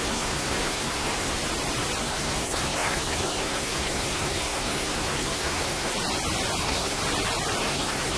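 Steady, even hiss like static, with no distinct events.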